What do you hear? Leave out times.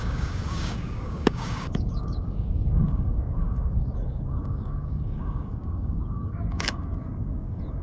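Mirrorless camera's mechanical shutter firing: a few single clicks.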